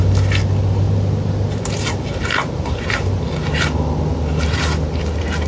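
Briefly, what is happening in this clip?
Mule deer chewing food close up.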